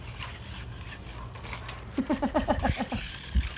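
A voice giving a quick run of about eight short, falling-pitched sounds in about a second, a little past the middle, with a low thump near the end.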